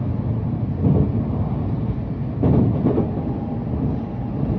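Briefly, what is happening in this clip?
Shinkansen high-speed train heard from inside a passenger car as it pulls out and accelerates.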